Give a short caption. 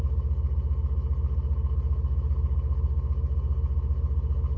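Ford pickup truck's engine idling steadily at the tailpipe during a cold-weather warm-up after a cold start, with the exhaust pulsing low and even.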